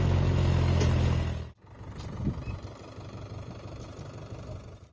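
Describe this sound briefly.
Diesel tractor engines running hard under load as a Mahindra tractor tows a John Deere tractor bogged in paddy mud.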